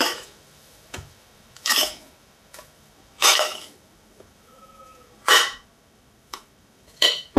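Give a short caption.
A utensil knocking and scraping against a glass bowl as thick mousseline cream is scooped out and dropped onto puff pastry: scattered short clinks and knocks with pauses between.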